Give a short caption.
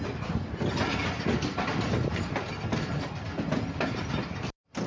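Passenger train running at speed, heard on board: a steady rumble of the coaches with wheels clicking over rail joints.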